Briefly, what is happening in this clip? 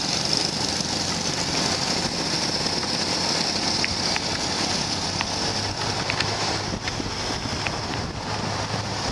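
Motorbike riding in city traffic: a steady engine hum and road noise under wind rushing over the microphone.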